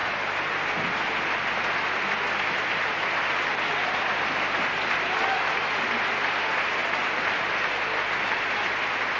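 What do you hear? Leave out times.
Opera audience applauding, steady and unbroken.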